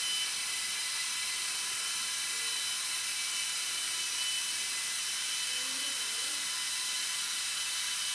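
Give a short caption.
Lego Technic electric motors and gear train of a 50-wheel vehicle whining steadily as it drives.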